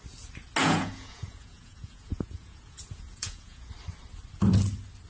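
A plastic bottle pushed off a bathroom shelf lands with a loud thud and clatter about a second in. A second heavy knock follows about four and a half seconds in, with a few faint ticks between them.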